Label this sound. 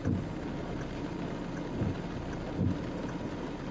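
windshield wiper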